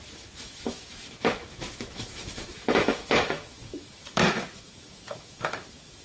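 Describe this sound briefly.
Scattered light knocks and taps from painting with a brush at an easel, with faint brushing between them.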